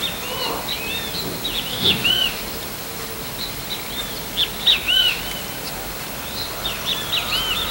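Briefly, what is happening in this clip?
Small birds chirping faintly: many short, arched chirps, some in quick runs, scattered throughout over a steady outdoor hiss, from a flock of small seed-eating birds feeding on the ground.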